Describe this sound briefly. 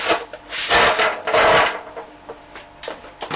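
High-voltage electrical arcing from a microwave-oven-transformer rig.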